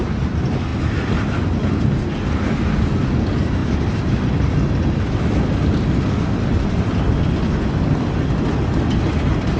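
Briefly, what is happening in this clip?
Freight train cars, covered hoppers and boxcars, rolling past at close range with a steady rumble and clatter of wheels on the rails. Past the two-thirds mark a thin, steady, high wheel squeal sets in and holds.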